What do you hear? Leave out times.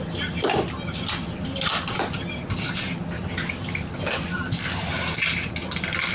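Trading cards being handled and a foil card-pack wrapper crinkling and tearing open.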